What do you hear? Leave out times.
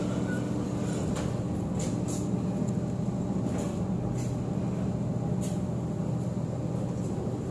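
Concrete-block machinery running: a steady motor hum with a few constant low tones from the block press and its chain conveyor.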